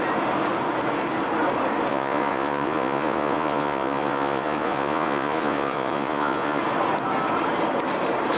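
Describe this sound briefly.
Metro train running at speed through a tunnel, heard from inside the car: a steady rumble of wheels on rail and running gear, with a few faint clicks.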